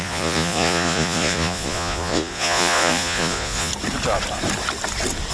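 Wind buffeting the microphone outdoors, with faint, indistinct talk from the anglers breaking through now and then.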